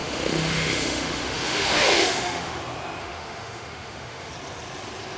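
A road vehicle passing close by: engine and tyre noise swells to a peak about two seconds in, then fades to a lower steady traffic hum.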